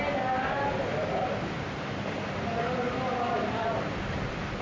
Ambiente nocturno en el pueblo a través de la ventana de Cal Xico. Los vecinos charlan animadamente, un gato próximo maulla. Se sienten ladridos y coches en la distancia mientras el viento agita las hojas de los árboles en la calle. El reloj de la iglesia marca la medianoche.
St Bartomeu del Grau, Spain, 16 July